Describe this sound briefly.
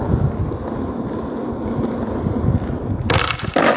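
Skateboard wheels rolling on a concrete court, growing slowly louder.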